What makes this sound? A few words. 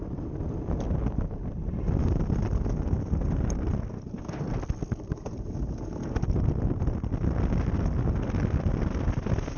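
ice boat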